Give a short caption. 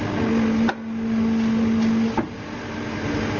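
Plastic injection moulding machine running a full-face helmet mould: loud steady machine noise with a low pitched hum that switches on and off several times through the cycle.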